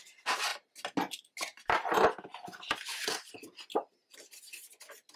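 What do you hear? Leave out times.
Kraft cardstock being handled and set down on a cutting mat: irregular rustles, scrapes and light taps.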